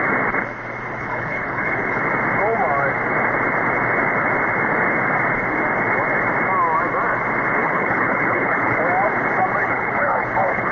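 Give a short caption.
Shortwave receiver audio from the SDRplay RSPduo tuned to 1.930 MHz lower sideband on the 160-metre amateur band: steady, narrow static hiss with a weak ham operator's voice faint under the noise.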